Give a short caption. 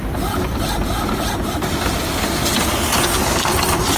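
Epson M200 monochrome inkjet printer printing a page. A steady mechanical whirring of the print mechanism and paper feed.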